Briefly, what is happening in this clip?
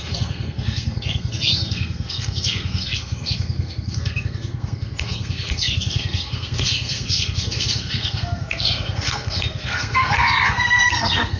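Junglefowl-type decoy rooster crowing.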